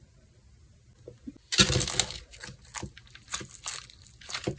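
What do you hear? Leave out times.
Clear slime glue being poured and worked by hand.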